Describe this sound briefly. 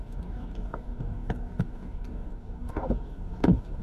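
A mouthful of noodles being slurped and chewed, with small clicks and knocks over a steady low hum.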